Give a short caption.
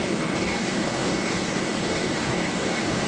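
Komori Lithrone L432 four-colour sheetfed offset press running, a loud, even machine noise with a thin steady high whine and no change in pace.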